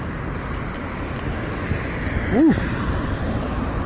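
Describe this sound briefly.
An aircraft passing overhead.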